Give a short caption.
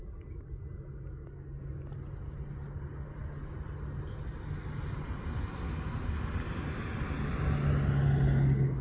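Jet airliner on approach.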